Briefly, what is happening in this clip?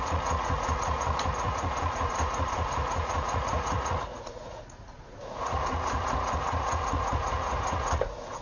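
Electric domestic sewing machine stitching through a fabric zipper panel.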